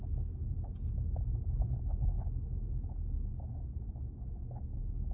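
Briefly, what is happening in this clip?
A car driving along: a steady low road rumble with faint scattered clicks over it.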